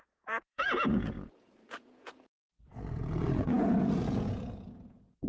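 Mallard duck quacking, a few short quacks about two a second and then a longer one. After a short pause, a tiger gives a long rough roar that swells and fades over about two and a half seconds.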